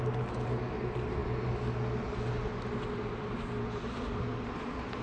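A steady low mechanical hum, with a constant outdoor noise behind it.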